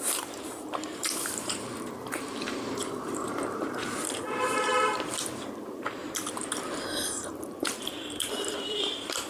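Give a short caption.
Close-miked chewing and mouth sounds of rice and chicken curry being eaten by hand: wet lip smacks and frequent sharp clicks.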